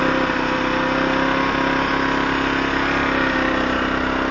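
Zontes Tiger 125cc motorcycle's single-cylinder four-stroke engine idling steadily.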